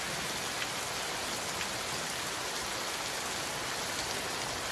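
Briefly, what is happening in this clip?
Heavy rain pouring steadily onto a paved street, a constant hiss.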